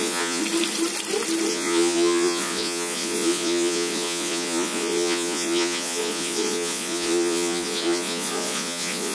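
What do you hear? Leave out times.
Sliced onions, potatoes and green chillies sizzling steadily in hot oil in an aluminium kadai as they are sautéed, with a few light clicks.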